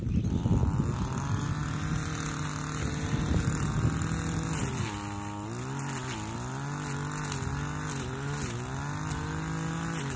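Shindaiwa T236TS brushcutter's small two-stroke engine revving up to high speed and running hard. Its pitch sags about halfway through and briefly again later, as the steel weed blade bites into the weeds.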